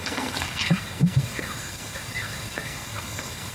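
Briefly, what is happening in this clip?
Scrabbling in loose dirt.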